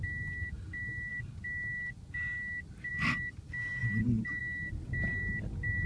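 A car's reversing beeper sounding inside the cabin: one steady high beep repeating evenly, about three every two seconds, over the low rumble of the car moving in reverse. A sharp knock comes about halfway through and another near the end.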